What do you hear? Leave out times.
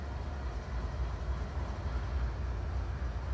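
Norfolk Southern diesel locomotive NS 4166 idling while stopped: a steady low rumble.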